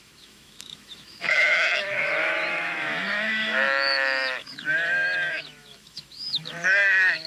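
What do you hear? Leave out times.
Several sheep bleating over and over, long wavering calls one after another.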